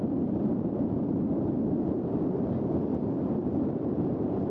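Wind buffeting the microphone: a loud, steady low rumble that covers other sound.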